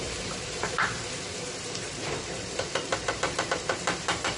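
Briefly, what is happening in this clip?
A small spoon clinking against the glass bowls of a steel masala box while spices are scooped out: one click.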